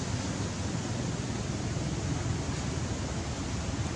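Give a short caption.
Steady outdoor rushing noise with no distinct events, heaviest in the low range, like wind on the microphone.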